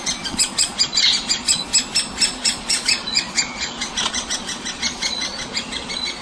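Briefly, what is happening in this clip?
Great spotted woodpecker calling.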